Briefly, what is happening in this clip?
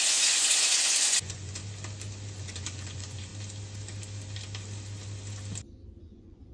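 Pork belly strips sizzling in a frying pan.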